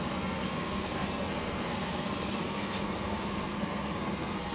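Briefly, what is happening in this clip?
Caterpillar C13 ACERT diesel engine of a NABI 40-SFW transit bus running steadily, heard from the back of the bus inside the cabin, with the radiator fans running.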